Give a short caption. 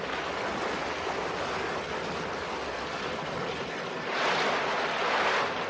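Loud rushing hiss of liquid nitrogen spraying and venting as gas from a ruptured tanker.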